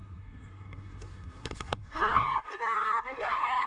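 Cricket fielders shouting and yelling as a wicket falls, starting about halfway in, just after a quick cluster of sharp knocks.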